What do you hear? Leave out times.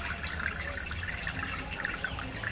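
A small tabletop fountain's stream of water splashing and trickling steadily into a plastic tub of water, with a low steady hum underneath.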